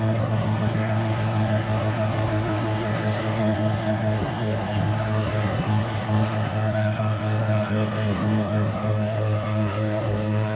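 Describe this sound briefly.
Several gas backpack leaf blowers running together at high throttle: a steady, loud engine drone from more than one engine at slightly different pitches, with the rush of blown air over it.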